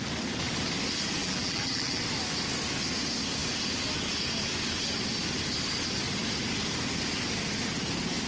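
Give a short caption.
Military helicopters running on the ground before take-off: a steady turbine whine over the rumble of the engines and rotors, unchanging throughout.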